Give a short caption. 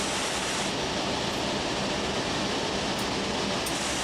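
Airbus A380 jet engines idling as the aircraft pulls onto its gate.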